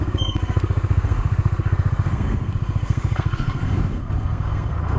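Scooter engine running with a steady, rapid, even pulse.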